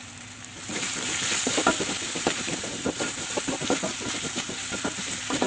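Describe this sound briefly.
Spice paste sizzling in hot oil in a wok while a wooden spatula stirs it.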